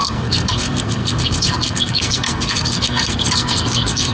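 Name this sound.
ratchet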